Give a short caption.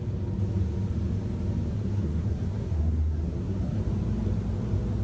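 A steady low hum that does not change, with no distinct knocks or clicks.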